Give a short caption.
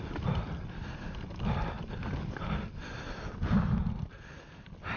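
Enduro mountain bike ridden fast down a rough downhill trail: tyres on dirt and rocks with a constant rattle and knock of the bike over bumps and roots, under a heavy, gusting wind rumble on the microphone.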